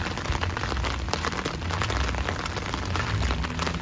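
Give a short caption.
Steady rain falling, with many scattered sharp drop ticks.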